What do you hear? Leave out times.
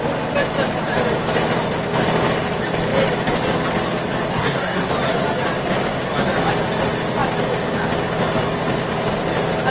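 Inside a Volvo B10BLE single-deck bus running at speed: steady engine and road noise with a held whine that drifts slowly up and down in pitch.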